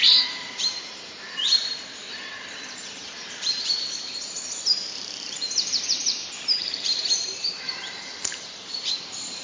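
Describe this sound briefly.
Wild birds chirping and calling.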